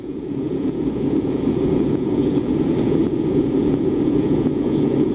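Steady cabin noise of an Airbus A320-family airliner in cruise-climb flight, heard from a window seat over the wing: a low, even rush of engines and airflow. A short click comes near the start, after which the noise dips and then swells back over a couple of seconds.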